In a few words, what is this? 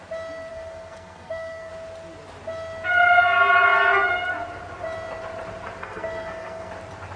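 train horn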